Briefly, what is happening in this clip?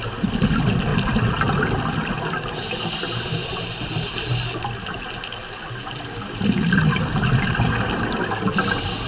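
Scuba diver breathing through a regulator underwater, heard through the camera housing.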